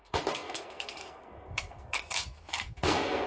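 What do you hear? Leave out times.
Handgun fired in a string of shots, each a sharp crack with a short decaying tail.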